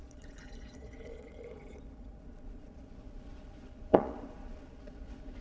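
Hydrogen peroxide poured from a measuring cup into a small glass jar: a thin trickling pour lasting about a second and a half. About three and a half seconds in comes a single sharp knock.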